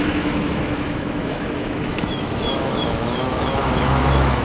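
Outdoor background of a steady low rumble, with a small bird giving a run of about seven short, high chirps in quick succession from about two seconds in.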